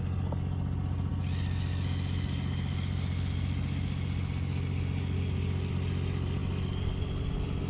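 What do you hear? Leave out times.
Fishing boat's engine running steadily, a deep hum.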